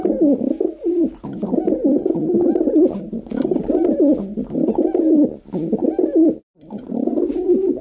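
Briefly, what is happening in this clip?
Domestic pigeons cooing.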